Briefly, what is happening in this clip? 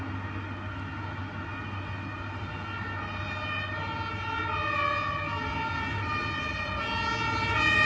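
Two-tone German fire-brigade sirens (Martinshorn) on several emergency vehicles of a turnout convoy, alternating high and low.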